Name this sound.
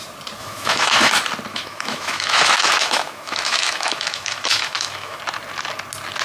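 snack packet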